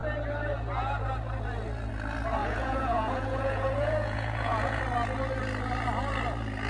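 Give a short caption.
Tractor diesel engine running with a steady low drone while pulling a sled, with many voices talking loudly over it.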